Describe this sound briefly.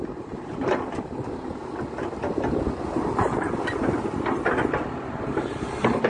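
KATO hydraulic excavator at work: its diesel engine runs steadily under load while the bucket digs and moves soil. Scattered knocks and scrapes come through over the engine.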